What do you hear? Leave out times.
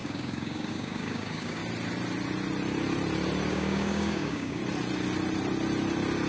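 Motorcycle engine pulling up through the gears.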